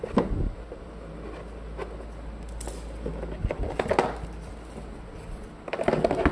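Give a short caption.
A cardboard shipping box being handled and shifted on a hard floor: irregular knocks, scrapes and rustles.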